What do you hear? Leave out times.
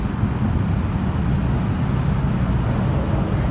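Steady low rumble of vehicle traffic.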